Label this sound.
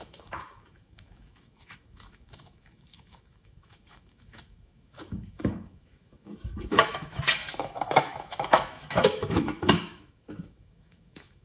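slime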